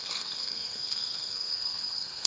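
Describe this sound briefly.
Insects calling.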